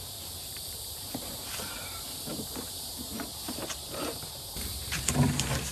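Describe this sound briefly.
Scattered soft knocks, scuffs and rustles of a stiff molded WeatherTech floor liner being handled and worked into a van's footwell.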